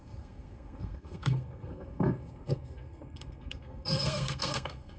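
Wheelchair motor being handled while its brake end cap is worked off: a few sharp clicks and knocks of metal parts, then a short scraping rasp about four seconds in.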